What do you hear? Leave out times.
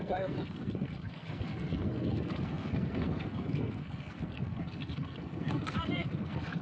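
Wind buffeting the microphone on an outrigger boat at sea, a steady noisy rush, with men's voices calling out briefly several times.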